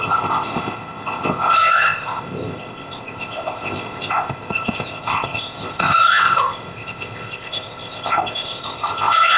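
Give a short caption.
Young chickens calling from a cage.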